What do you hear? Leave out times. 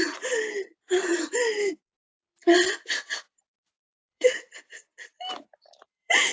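A person sobbing: a run of short crying bursts whose pitch falls, broken by gasps and sniffles, with brief silences between them.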